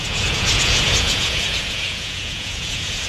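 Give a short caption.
A flock of wild budgerigars chattering in a dense, steady twitter, with a constant low rumble underneath.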